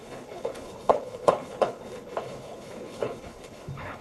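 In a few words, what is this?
cookware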